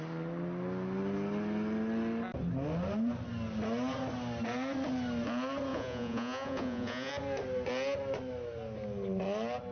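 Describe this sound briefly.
Mazda rotary engines revving and accelerating in a series of short clips, the engine note climbing and falling again and again.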